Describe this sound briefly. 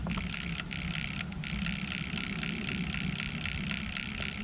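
Built-in automatic antenna tuner of a Xiegu X5105 HF radio clicking its relays irregularly as it searches for a match on the 20-metre band, over a steady hiss.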